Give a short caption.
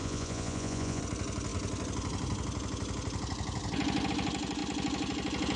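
Captain 200 DI mini tractor's diesel engine running steadily as it pulls a cultivator through tilled soil.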